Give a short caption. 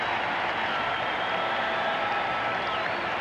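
Large stadium crowd cheering steadily for a touchdown.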